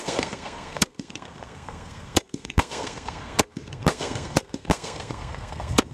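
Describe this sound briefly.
A 500-shot aerial firework cake firing continuously.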